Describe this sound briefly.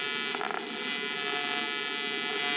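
AC TIG welding arc on thin aluminum from an Everlast PowerPro 205Si.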